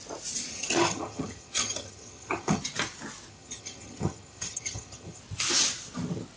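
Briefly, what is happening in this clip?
Scrapbook paper and kraft board being handled.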